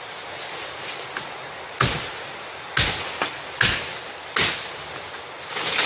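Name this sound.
machete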